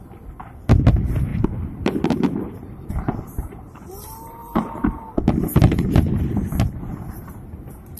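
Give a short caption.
Aerial fireworks shells bursting: repeated sharp bangs, several in quick clusters, with a low rumble between them.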